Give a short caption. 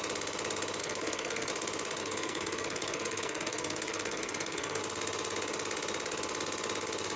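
Steady mechanical whir of a film projector running: a constant hum with hiss that does not change across the picture's cuts.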